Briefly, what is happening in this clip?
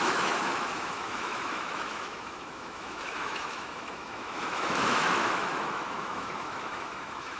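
Small sea waves washing in over the shallows and rocks.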